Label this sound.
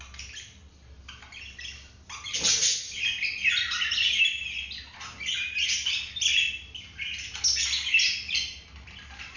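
budgie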